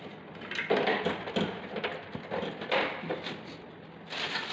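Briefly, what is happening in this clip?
Plastic parts of a split air conditioner's indoor unit being handled.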